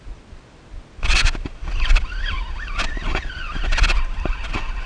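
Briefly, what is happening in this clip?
Penn Spinfisher spinning reel being cranked against a hooked fish, its gear whine wavering in pitch with the turns of the handle.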